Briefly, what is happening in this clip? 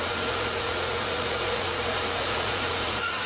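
Table saw running with a steady whine and crosscutting plywood blanks on a crosscut sled.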